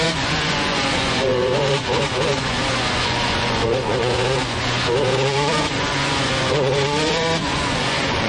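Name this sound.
race car engine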